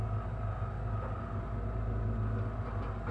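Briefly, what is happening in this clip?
Kellfri towable mini backhoe's engine running steadily with its hydraulics working the arm and bucket.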